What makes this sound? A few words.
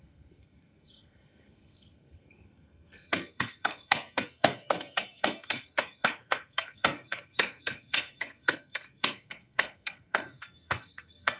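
dough slapping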